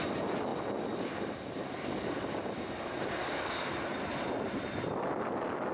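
Jet engines of a Boeing 767-300 airliner running at low power as it taxis. A steady rush of jet noise with a thin high whine, easing slightly about half a second in.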